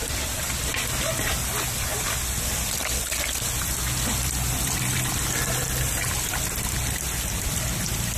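Hot rendered pork fat trickling and dripping from a perforated skimmer full of cracklings back into a cast-iron cauldron. A sharp click about half a second in and a few more clicks around two and a half seconds in, as the skimmer scoops and lifts.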